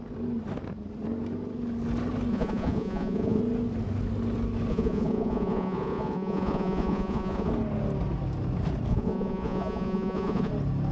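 Subaru Legacy's boxer engine pulling under load while driving through mud. Its note holds steady, then rises and falls with the throttle a few times and settles lower near the end.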